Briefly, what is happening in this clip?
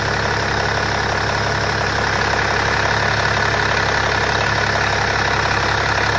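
Freshly rebuilt Cummins KTTA-19C turbocharged diesel engine running steadily on a test stand.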